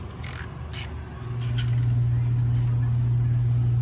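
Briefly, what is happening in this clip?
Hand tools and bolts clinking against a brake caliper and its bracket while it is bolted on: scattered sharp metallic clicks and clinks.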